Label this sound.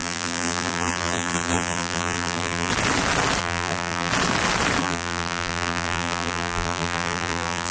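rain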